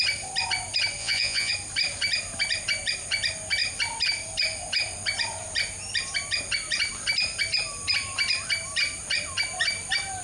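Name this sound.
squirrel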